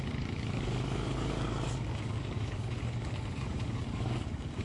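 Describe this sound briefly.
Quad bike engine running steadily at cruising speed, heard close-up from the rider's seat.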